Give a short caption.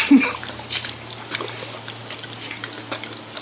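Dog licking and smacking its lips on a mouthful of peanut butter: many small wet clicks.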